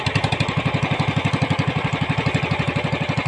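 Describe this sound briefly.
Small engine of an outrigger fishing boat running under way.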